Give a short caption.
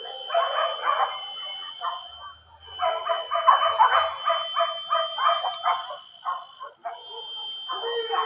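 A pack of hunting dogs barking and yelping in a dense, ongoing chorus, with brief lulls.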